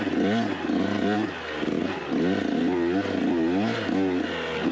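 Dirt bike engine revving up and down again and again as the throttle is worked over rough trail, its pitch rising and falling roughly once or twice a second over a steady rush of noise.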